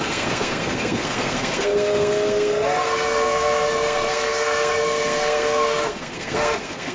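Steam locomotive whistle blowing one long blast that starts about one and a half seconds in and steps up slightly in pitch a second later, followed by a short toot. It sounds over the steady running noise and wheel clatter of the train, heard from an open carriage just behind the engine.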